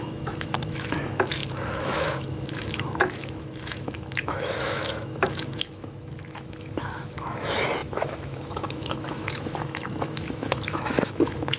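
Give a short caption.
Close-miked eating by hand: chewing and wet mouth clicks and smacks over rice mixed with mashed bhorta.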